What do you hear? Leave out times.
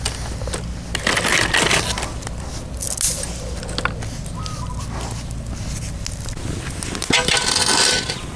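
Scattered clinks and knocks of pots, bowls and utensils while cooking.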